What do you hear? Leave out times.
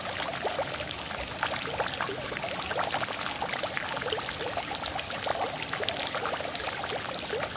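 Small water fountain running: water falling steadily and splashing into a basin, a constant hiss of many tiny splashes with almost no low rumble.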